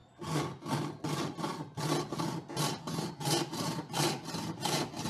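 Old wooden-framed bow saw cutting through wood in quick back-and-forth strokes, about three a second, its teeth rasping on each stroke.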